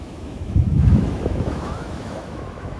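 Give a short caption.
Sea waves breaking and washing ashore.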